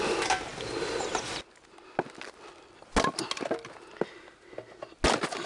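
A small hatchet chopping and splitting pieces of lacquer-tree wood: four sharp woody strikes about a second apart, the second and fourth loudest, with small splintering cracks between them. Before the first strike, a steady hiss that cuts off suddenly.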